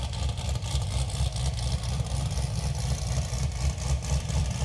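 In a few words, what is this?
car engine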